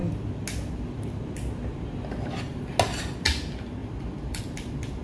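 A spoon and cutlery clinking and scraping against plates during a meal: scattered sharp clicks and taps, the loudest about three seconds in.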